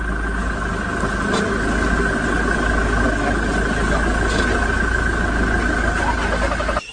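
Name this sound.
vehicle engine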